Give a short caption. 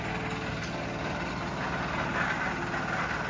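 An engine running steadily at a construction site, a continuous low hum.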